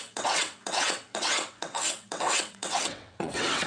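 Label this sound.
woodworking hand tool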